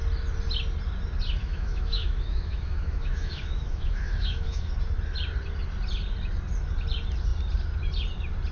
Berlin, Tempelhofer Feld - former shooting range, ambience
07:00 Berlin, Tempelhofer Feld
2 June 2020, 07:00